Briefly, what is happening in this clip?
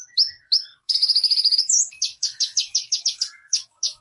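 A songbird singing high-pitched phrases: rapid trills of repeated notes and longer held notes, in short bursts with brief pauses between.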